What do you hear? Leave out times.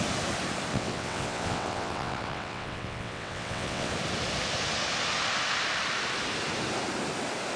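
Waves breaking on a pebble (shingle) beach and washing up and back over the stones.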